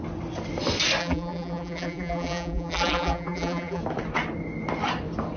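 Scattered soft rustles and light knocks, loudest about a half and two and a half seconds in, as a miniature pinscher in a plastic cone collar scrambles off a lap and moves among cardboard boxes.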